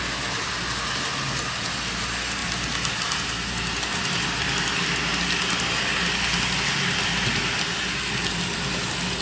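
Kato N scale model train running on Unitrack: a faint, steady hiss of small wheels rolling on the rails and the little motor, a little louder about halfway through as the train passes close.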